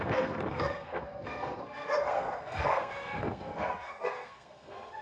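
Dog barking and yipping in a quick run of short calls, easing off briefly about four seconds in.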